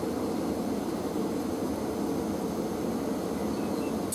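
Thameslink Class 700 electric train standing at the platform, its onboard equipment giving a steady hum and rush. Near the end comes a short, sharp hiss.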